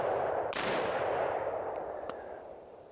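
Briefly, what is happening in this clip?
AR-15 rifle fired semi-automatically.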